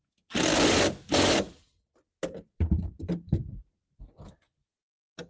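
Cordless drill-driver running the accelerator pedal mounting bolts back in under a VW Beetle's dash, in two short bursts about half a second in, followed by quieter knocks.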